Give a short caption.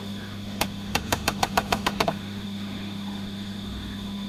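Wooden mallet tapping a steel chisel into soft natural stone, carving a relief.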